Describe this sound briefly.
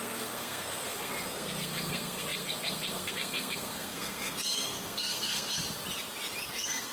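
Birds chirping and calling.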